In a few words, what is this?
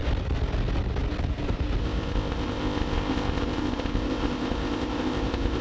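launch pad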